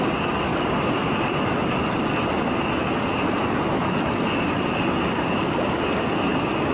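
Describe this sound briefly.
Steady night-time outdoor ambience: a continuous chorus of insects with a high, even buzz over a constant hiss.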